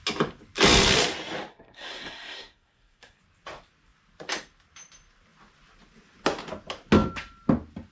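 A cordless power tool runs in two short bursts, backing out the bolts that hold the stock plastic front bumper on. Near the end comes a cluster of knocks and clatter as the plastic bumper is pulled free of the truck.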